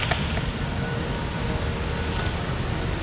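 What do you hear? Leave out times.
Steady low outdoor background rumble.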